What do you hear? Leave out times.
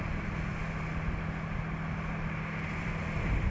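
Wind rumbling on the microphone over a steady, rushing background and a low, constant hum like a running motor.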